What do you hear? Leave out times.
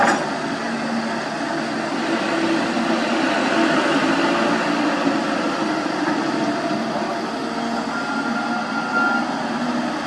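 Hyundai 220 excavator's diesel engine running steadily under load as it loads a dump truck.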